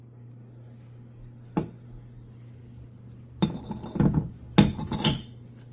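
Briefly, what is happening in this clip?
Cut slabs of chalcedony and jasper clacking and clinking against each other as they are handled: a single sharp click.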